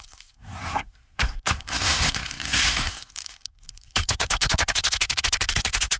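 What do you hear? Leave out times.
Potato chips tumbling into a metal sheet pan with a loud rustle.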